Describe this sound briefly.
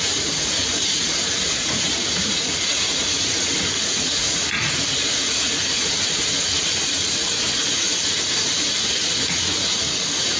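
Chicken breast pieces sizzling steadily in a frying pan, with a few light knocks and scrapes of a spatula against the pan.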